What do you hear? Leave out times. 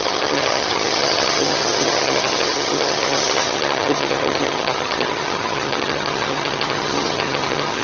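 Running noise heard inside a passenger coach of a moving train: a steady rumble of the wheels on the rails, with frequent light clicks and knocks.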